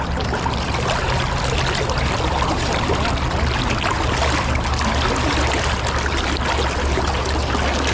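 Shallow river current rushing and gurgling around a wader's legs, a steady, even wash of water.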